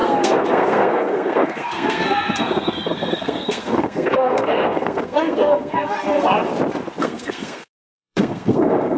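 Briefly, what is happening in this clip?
Spectators and players shouting and cheering over one another during a youth football play.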